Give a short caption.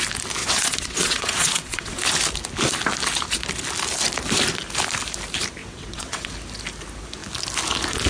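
Hands squeezing, kneading and pulling apart glossy slime with small beads mixed in, making irregular wet clicks, pops and crackles.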